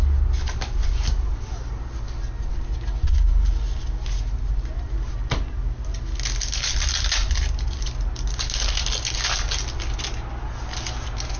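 Pokémon TCG booster pack's foil wrapper crinkling and tearing open, a dense crackling that starts about halfway through and lasts a few seconds, after several light clicks of cards being handled.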